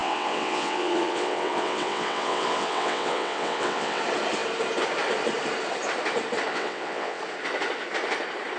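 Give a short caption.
521 series electric multiple unit passing.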